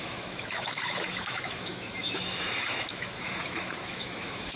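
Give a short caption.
Light splashing and dripping of river water as mating turtles roll at the surface.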